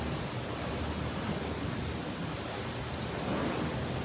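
High-pressure spray wand of a self-serve car wash spraying water onto a car, a steady rushing spray.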